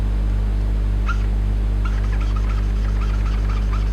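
A pink felt-tip marker squeaking on paper as strokes of shading are filled in. There is one squeak about a second in, then a quick run of short squeaks, about four a second, over a steady low electrical hum.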